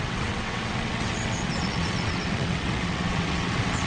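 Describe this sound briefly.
Steady outdoor background hum with a low drone, like distant traffic.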